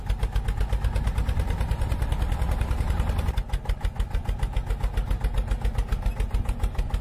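Tractor-style engine chugging steadily at a fast, even beat of about ten pulses a second, with a slight change in tone about three and a half seconds in, as the toy mini tractor drives along.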